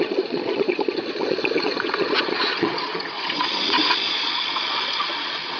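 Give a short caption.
Scuba regulator breathing heard underwater.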